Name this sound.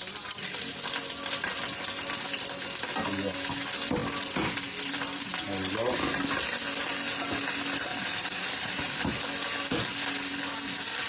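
frying pan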